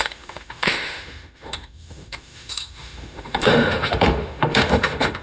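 A cordless driver's motor whirs briefly at the start and stops. Then come a string of sharp plastic clicks and knocks as the refrigerator's water valve is handled and pulled free, thickest about two-thirds of the way through, with one loud knock near the end.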